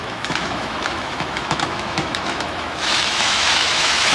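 Fireworks going off overhead, with many sharp pops and cracks. About two and a half seconds in, a dense crackling hiss swells up and grows louder.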